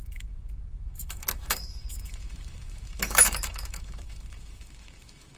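A bunch of keys jangling and clinking in the hand in several short bursts, the loudest about three seconds in. A low rumbling drone runs underneath and fades away near the end.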